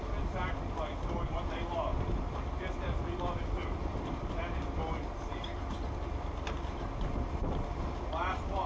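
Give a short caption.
A man's voice speaking at a distance, hard to make out under a steady low rumble from wind and the ship's machinery on an open deck at sea.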